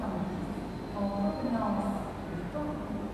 Boulevard de Marengo, Toulouse, France - SNCF station atmosphere
Train, engine, SNCF station atmosphere, Corona Virus Message
Captation : Zoom h4n
France métropolitaine, France